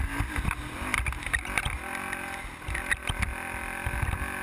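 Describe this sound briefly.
ATV engine running under way on a gravel road.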